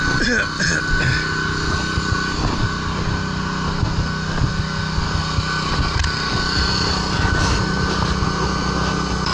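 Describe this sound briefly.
Small gas engine of a pressure washer running steadily, with a few light knocks.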